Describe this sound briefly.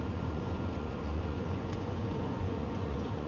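Cabin noise of an Airbus A320 on final approach: its IAE V2500 turbofans and the rushing airflow make a loud, steady drone with a steady hum running through it.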